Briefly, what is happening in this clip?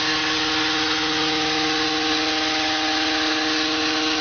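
Gas hedge trimmer's small two-stroke engine running at high revs, its pitch dipping briefly and climbing back up several times as the throttle is eased off and squeezed again.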